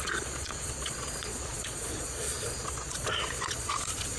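Insects droning steadily at a high pitch, with scattered sharp clicks and taps from handling food and a knife.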